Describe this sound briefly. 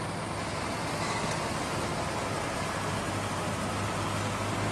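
Engines of a slow procession of old fire trucks driving past close by.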